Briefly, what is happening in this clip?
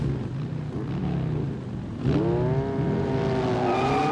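Motorcycle engines revving up and down several times, with tyre squeal from a rear-wheel burnout.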